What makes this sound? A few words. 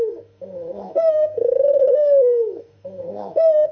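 dove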